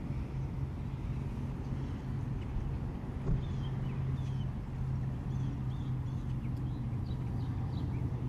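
Steady low hum of distant traffic, with many short high bird calls scattered through and a single knock about three seconds in.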